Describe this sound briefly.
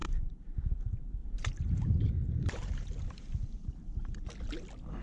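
Low rumble of water lapping against a plastic sit-on-top kayak, with wind on the microphone. Several sharp clicks and knocks come from fish and a metal stringer clip being handled against the hull.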